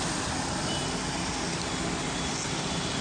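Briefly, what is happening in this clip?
Steady rumble of road traffic and vehicle engines, with a few faint high tones running over it.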